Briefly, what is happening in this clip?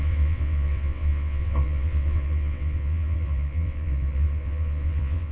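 Toyota Hilux driving along a rough gravel track: a steady low rumble of engine and tyres, with a few faint knocks.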